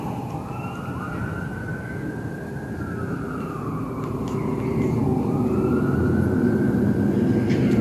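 Distant emergency-vehicle siren on a slow wail, its pitch sliding down and back up about every four seconds. A low rumble underneath grows louder over the second half.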